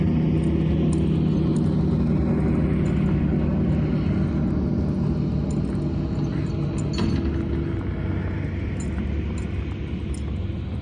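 A steady engine hum that eases off over the last few seconds, with faint scattered hoofbeats on soft arena dirt.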